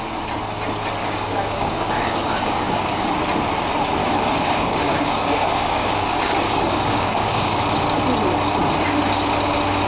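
Garbage truck's diesel engine running at idle: a steady low hum with fainter steady tones above it.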